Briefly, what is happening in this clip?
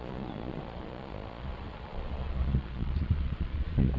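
Wind buffeting an action-camera microphone on a kayak bow.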